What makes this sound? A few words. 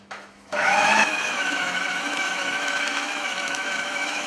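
paper shredder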